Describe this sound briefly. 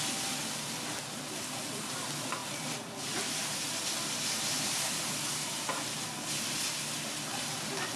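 Noodles and shredded cabbage sizzling steadily on a hot teppanyaki steel griddle as they are stir-fried with metal spatulas, with a few sharp clicks of the spatulas striking the plate.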